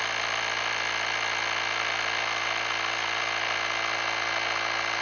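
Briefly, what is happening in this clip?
Handheld rechargeable tyre inflator (a small portable air compressor) running steadily as it pumps a bicycle tyre up from 0 PSI toward its 42 PSI set point.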